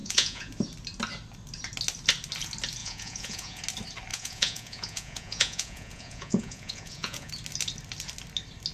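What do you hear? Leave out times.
Kitchen work: irregular clinks and knocks of utensils against dishes and pans over a steady hiss.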